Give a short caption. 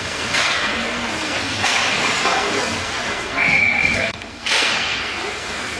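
Ice hockey game noise in an arena: skates on the ice, clatter of sticks and puck, and voices of players and spectators.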